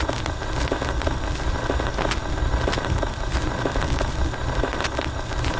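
Vinyl record surface noise: irregular crackles and pops over a low rumble.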